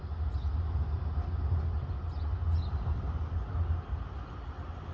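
Blue-and-white Zurich tram coming along its street track, heard as a low, uneven rumble mixed with general street traffic.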